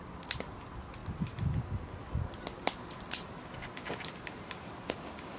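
Dry grass and twigs crackling as a small fire catches, with scattered sharp snaps and pops. A few low thuds come around one and a half seconds in.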